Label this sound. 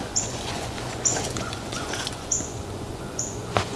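bird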